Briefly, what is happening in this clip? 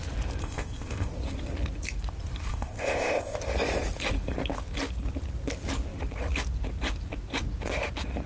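Close-miked chewing and crunching of a mouthful of crisp leafy greens in onion cream sauce, crackling quick and irregular.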